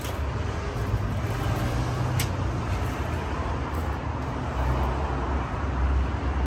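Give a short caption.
Steady low rumbling background noise with an even hiss above it and a few faint clicks.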